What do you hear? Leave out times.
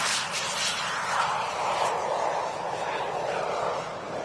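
Turbine of a Viper Jet XL RC model jet running.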